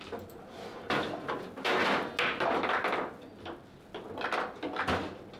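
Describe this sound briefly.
Table football (foosball) in play.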